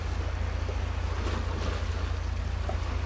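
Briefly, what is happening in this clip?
Steady low rumble with a faint, even wash of noise over it: outdoor wind and sea ambience.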